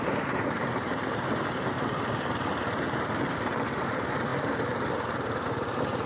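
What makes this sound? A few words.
power tiller engine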